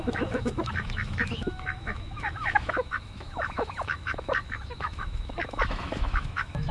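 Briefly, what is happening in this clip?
A flock of domestic poultry (turkeys, chickens and ducks) calling in quick runs of short clucks and yelps while feeding on dead flies scattered on the ground.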